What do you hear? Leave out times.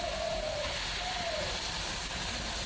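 Curry hissing steadily in an iron wok over a wood fire.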